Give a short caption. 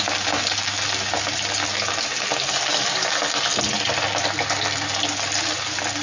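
Cornflour-coated boiled chickpeas deep-frying in hot mustard oil in a kadhai: a steady, dense sizzle full of small crackles.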